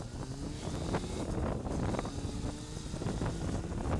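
A car being push-started, with its low mechanical rumble mixed with heavy wind and handling noise buffeting a shaking phone microphone.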